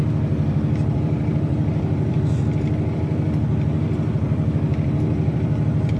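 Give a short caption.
Tractor's diesel engine running steadily under load as it pulls a four-furrow plough through the soil.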